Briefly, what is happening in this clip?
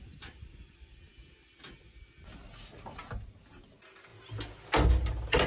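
Clicks, clunks and rattles of a JCB backhoe loader's cab door and window latch being handled.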